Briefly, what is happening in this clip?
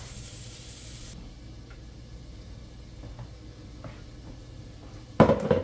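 Steady hiss of pots steaming and cooking on a gas stove.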